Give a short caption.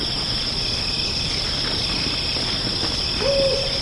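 Crickets chirping steadily.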